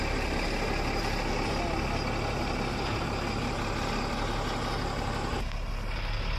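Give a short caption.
Loaded Tata tipper truck's diesel engine running steadily as the truck moves slowly on a dirt track.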